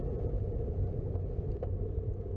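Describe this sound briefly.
Steady rumble of wind rushing over the microphone and tyre noise from a road bike ridden at race speed in a criterium.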